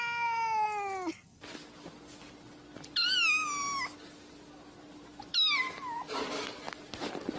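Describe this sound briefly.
A cat meowing over and over, about eight long, drawn-out meows that each fall in pitch.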